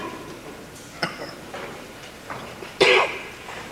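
Hushed concert-hall pause before the band plays: a sharp click a little over a second in, a few faint ticks, and a short cough about three seconds in, the loudest sound.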